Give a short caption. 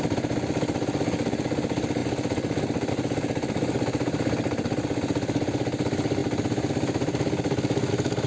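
A jukung outrigger boat's engine running loud and steady while the boat is underway.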